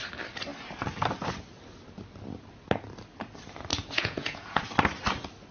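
Glossy pages of a theatre programme being handled and turned: irregular paper rustles and crackles.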